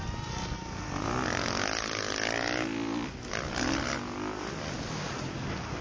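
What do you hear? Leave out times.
Motocross bike engine revving hard and falling off again and again.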